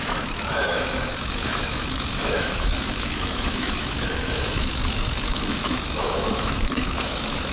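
Mountain bike rolling over a dirt trail: steady tyre and wind noise with a low rumble, and a few sharp clicks and rattles from the bike.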